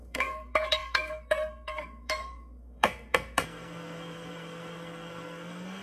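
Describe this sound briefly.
Ringing clinks and knocks of a pan against a blender jar as corn is scraped in.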